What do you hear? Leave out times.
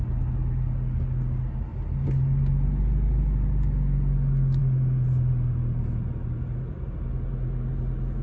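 Car driving on a wet road, heard from inside the cabin: a low engine hum that rises and falls in pitch a few times under tyre hiss.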